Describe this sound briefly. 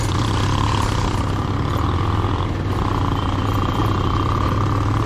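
Motorcycle engine running steadily at low speed, heard from the bike itself, a constant low hum with road noise from the tyres on a rough dirt and gravel track.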